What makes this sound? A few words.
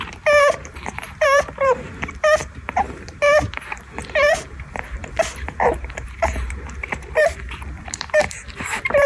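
puppy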